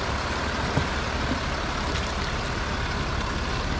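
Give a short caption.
Land Rover Discovery 4 driving slowly through a rocky stream crossing.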